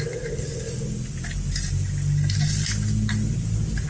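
A handful of small sharp clicks and taps from handling the opened radiometer and its parts, the loudest a little before the middle, over a low steady hum.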